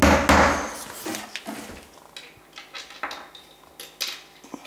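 A hammer striking three times in quick succession on an OSB wood subfloor, with a short ringing after each blow. Quiet footsteps and small knocks follow.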